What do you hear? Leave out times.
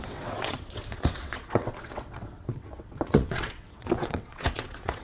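A knife slicing the packing tape on a large cardboard box, with crinkling tape and scraping cardboard, broken by scattered sharp clicks and knocks as the flaps are worked.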